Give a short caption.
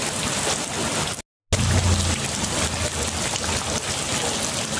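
Heavy rain falling steadily into standing floodwater and onto a wet concrete slab, a dense, even hiss of splashing drops.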